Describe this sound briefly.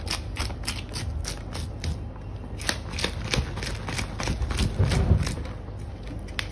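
Scales being scraped off a large mrigal carp with a blade.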